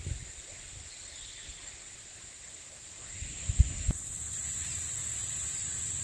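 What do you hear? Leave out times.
Summer insect chorus shrilling steadily at a high pitch.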